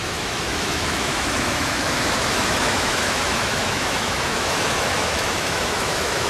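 Tropical-storm wind and rain: a loud, steady rush of noise with no pitch, the wind buffeting the microphone, swelling slightly in the first couple of seconds.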